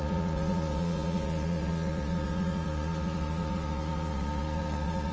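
Steady electrical mains hum with a buzzy stack of overtones, cutting in sharply at the very start and holding unchanged.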